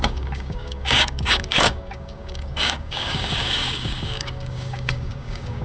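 Sharp clicks and knocks of plastic clips, screws and tools as fasteners are worked loose from a car's front grille, with a short hissing, whirring stretch about two and a half seconds in.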